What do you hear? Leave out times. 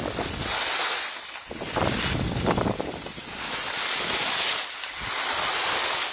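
Skis hissing over packed snow in a run of turns.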